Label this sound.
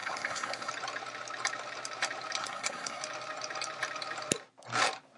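sewing machine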